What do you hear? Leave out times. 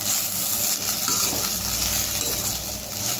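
A spatula stirs and scrapes poha around a stainless steel kadhai, with a soft sizzle from the pan.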